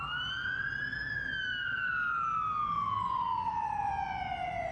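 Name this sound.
siren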